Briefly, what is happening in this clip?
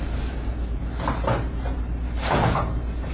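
Rummaging through a refrigerator: items being shifted and knocked on the shelves in a few separate bursts.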